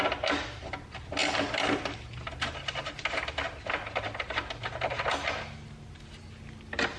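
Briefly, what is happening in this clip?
Hand ratchet clicking in short runs while the 10 mm bolt and Torx 25 screws holding a car's side body panel are backed out, with taps and clinks of small metal parts in between. A faint steady low hum lies underneath.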